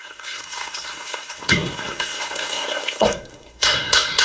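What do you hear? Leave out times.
Water poured from a jug over a plastic tea strainer, splashing into a steel basin of soapy water.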